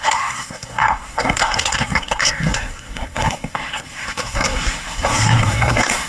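Brown bear licking and mouthing a person's hand up close: a run of irregular wet smacks and clicks, with a short low moan about five seconds in.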